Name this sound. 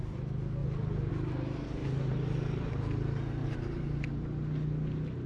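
car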